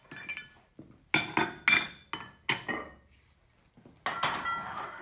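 Iron weight plates clinking against each other and against the steel barbell sleeve as a plate is slid off the bar. There is a quick run of sharp clinks about a second in, then a longer ringing clatter near the end.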